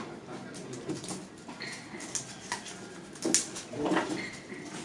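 Paper firecracker tubes clicking and rustling in the hands as they are gathered into a bundle, a run of small irregular taps with a sharper click about three and a half seconds in.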